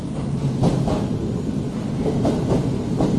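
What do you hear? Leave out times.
Electric commuter train pulling in alongside the platform and slowing to a stop. Its wheels clatter over the rail joints, and a whine falls slowly in pitch as it brakes.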